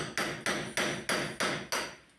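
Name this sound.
hammer and chisel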